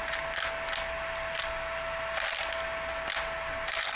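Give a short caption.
A 3x3 puzzle cube being turned rapidly by hand: quick plastic clicks of its layers snapping round, in irregular flurries with short pauses, over a faint steady tone.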